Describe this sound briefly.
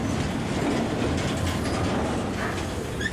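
CSX double-stack intermodal freight train passing slowly close by: a steady rumble of steel wheels on the rails, with intermittent clacks and knocks as the well cars roll over the rail joints.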